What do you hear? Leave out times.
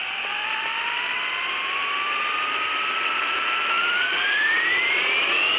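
Electric motor of an RC buggy (Arrma Typhon) whining as it drives.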